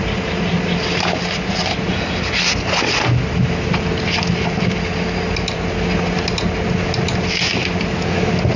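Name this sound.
keyboard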